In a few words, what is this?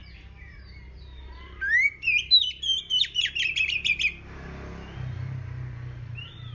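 magpie-robin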